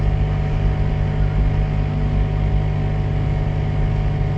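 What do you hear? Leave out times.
Steady electrical hum with a faint hiss underneath; the soft scraping on the board does not stand out.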